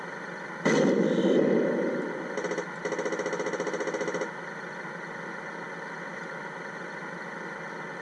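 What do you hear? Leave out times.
Sound unit of a Tamiya 1/16 full-option RC M551 Sheridan tank playing its simulated engine idle through its small speaker.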